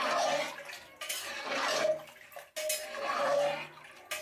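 Metal spoon stirring a thick pea mixture in an aluminium pressure cooker, scraping the pot and sloshing in slow strokes about every second and a half.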